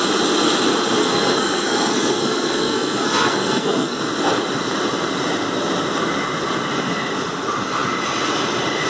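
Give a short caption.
Steady, loud running noise of an R62A subway train standing at the platform with its doors open, a dense rumble with a faint high hum above it.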